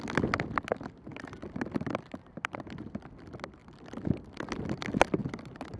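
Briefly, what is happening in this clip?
Football training-ground ambience: scattered, irregular sharp thuds of footballs being kicked on a grass pitch.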